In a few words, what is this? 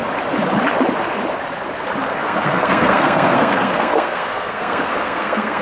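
sea waves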